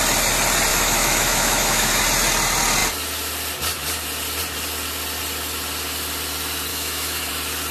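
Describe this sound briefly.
Volvo D7E six-cylinder diesel engine of a wheel loader running just after its first start following a full overhaul.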